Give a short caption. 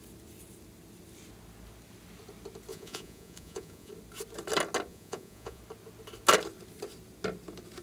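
Hands handling small plastic objects: a run of light plastic clicks and taps.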